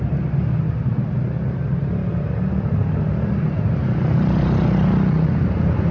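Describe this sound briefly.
Road traffic with heavy diesel trucks: a continuous low engine rumble.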